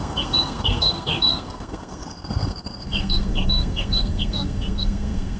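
A small songbird singing a repeated two-note phrase, a short falling note followed by a higher whistled note: three times, then after a short pause five times more.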